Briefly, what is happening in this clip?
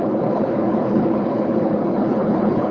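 Steady road and engine noise of a car on the move, heard from inside the car.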